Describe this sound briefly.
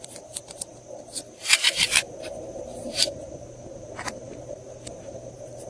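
Sharp plastic clicks and taps from handling small bottle-shaped plastic pens.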